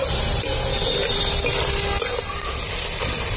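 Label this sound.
frying pan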